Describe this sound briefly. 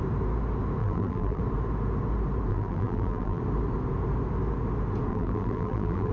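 Steady cabin noise inside an Airbus A220-300 in flight: the even drone of rushing air and its Pratt & Whitney PW1500G geared turbofan engines, with no change in pitch or level.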